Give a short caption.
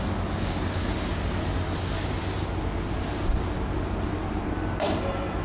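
Chalk being wiped off a greenboard by hand: a steady rubbing hiss.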